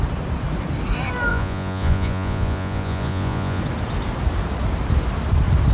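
A domestic cat meows once, a short call about one and a half seconds in, over a faint low background rumble.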